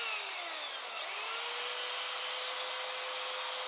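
WEN portable bandsaw's motor and blade running free with no cut. The whine winds down just after the start, spins back up about a second in, runs steady, and begins to wind down again near the end.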